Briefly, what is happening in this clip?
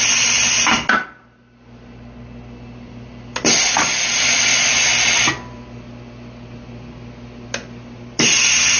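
Pneumatic vacuum gate valve being cycled through its 24 V DC solenoid valve.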